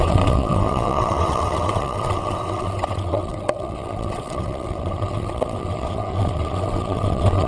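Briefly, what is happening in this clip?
Mountain bike rolling fast downhill on a dirt and gravel track: a steady rush of wind on the microphone and tyre noise, with scattered short rattles and knocks from the bike over bumps.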